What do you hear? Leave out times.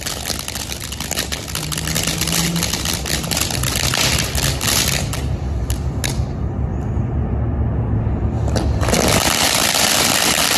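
Toon Town 500 g firework fountain by Smoking Alien spraying sparks with a loud steady hiss.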